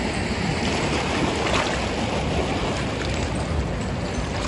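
Steady wind noise on the microphone over gently lapping sea water.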